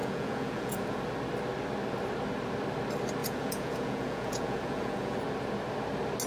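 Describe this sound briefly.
Steady background hum of a small room.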